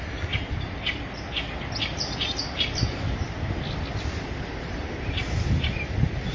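Wetland birds chirping: many short, high calls, a couple a second, over a low rumble of wind on the microphone that grows a little louder near the end.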